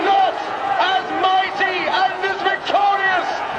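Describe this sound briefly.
Wrestling crowd in a hall shouting and calling out, many voices overlapping, with scattered claps and knocks among them.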